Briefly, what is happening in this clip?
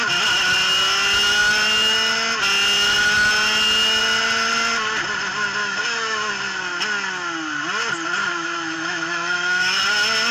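Superkart's 250cc two-stroke engine at racing revs.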